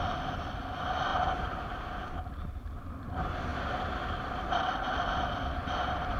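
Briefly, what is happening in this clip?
Airflow rushing over the microphone of a paraglider pilot's camera in flight.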